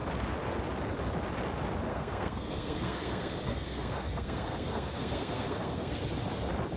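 Diesel limited express train pulling out of the platform and moving past, a steady rush of engine and running noise mixed with wind on the microphone.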